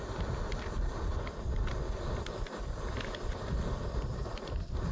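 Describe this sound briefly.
Wind buffeting the microphone in uneven gusts, with a few faint clicks and rustles over it.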